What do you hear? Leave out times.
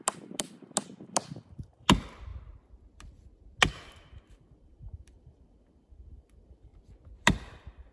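Felling wedges being driven with the poll of an axe into the back cut of a standing tree.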